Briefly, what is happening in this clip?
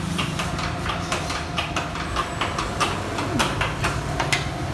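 A rapid, irregular run of light clicks and taps from work on an aluminium-framed sliding glass door, over a steady low hum of traffic.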